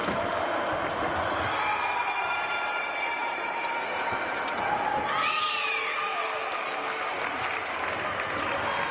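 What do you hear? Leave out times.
Hubbub of many voices echoing in a fencing hall, with fencers' feet tapping and stamping on the piste.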